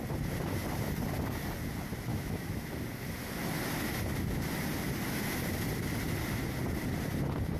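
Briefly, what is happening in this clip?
Seawater rushing and breaking in white water along a cruise ship's hull as the ship pushes through a choppy sea, with strong wind buffeting the microphone. It is a steady, loud rush throughout.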